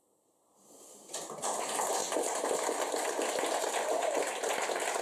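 Audience applauding: after a second of quiet the clapping starts, swells quickly and runs on as steady, dense clapping.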